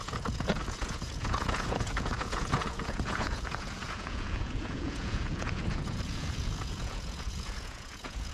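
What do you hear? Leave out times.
Mountain bike riding down a rough, technical trail: steady wind rumble on the microphone, tyre noise and frequent knocks and rattles from the bike over rough ground.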